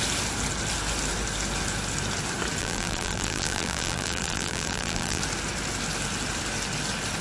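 Sugar, water and corn syrup boiling hard in a pot, a faint steady crackle of many small bubbles popping. The syrup is at the stage where it is ready to be worked for hard candy.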